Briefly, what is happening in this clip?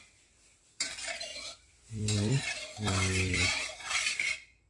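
Metal wok and cooking utensils clattering and scraping on the stove as the wok is readied with oil for frying, in short bursts separated by quiet.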